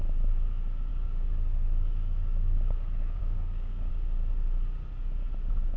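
Pickup truck driving, heard from inside the cab: a steady low engine and road rumble with a faint steady whine above it, and a couple of light clicks at the start.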